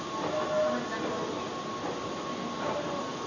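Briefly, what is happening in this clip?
Long escalator running: a steady mechanical rumble with a constant whine through it.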